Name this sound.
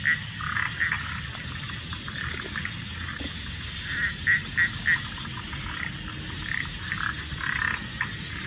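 frog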